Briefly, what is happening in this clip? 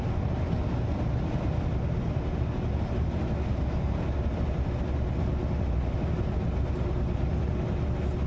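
Semi truck's diesel engine running with a steady low drone that does not change.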